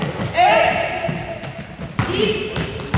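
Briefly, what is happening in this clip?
Players shouting and calling out vowels as they strike a ball back and forth, with repeated sharp ball hits and bounces on the gym floor and running footsteps, echoing in a large sports hall.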